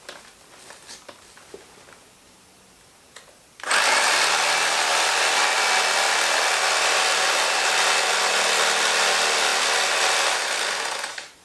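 Electric carving knife switched on about three and a half seconds in, its motor and reciprocating blades running steadily as they cut down into foam, then switched off shortly before the end. A few faint handling clicks come before it starts.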